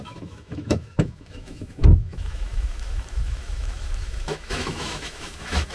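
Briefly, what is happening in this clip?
Wooden knocks and thumps as small plank cabinet doors under a log-cabin bunk are pushed and shut.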